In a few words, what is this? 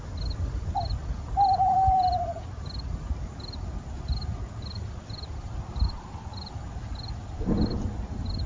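cricket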